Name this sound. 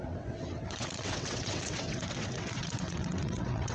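rustling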